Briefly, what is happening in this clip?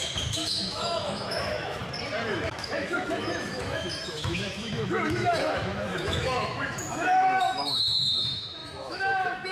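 Basketballs bouncing on a hardwood gym floor amid the chatter of players and spectators, echoing in a large hall, with a few short high squeaks or whistle blasts.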